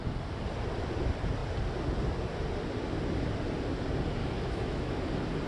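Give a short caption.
Steady rush of churning water released through a dam's open spillway gates, mixed with wind buffeting the microphone.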